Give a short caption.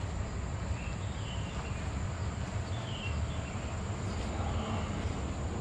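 Outdoor ambience: a low steady rumble under a thin, steady high tone.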